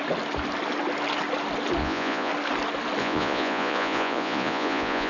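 Water lapping and splashing against a fishing boat's hull, with scattered low bumps and a steady hum underneath.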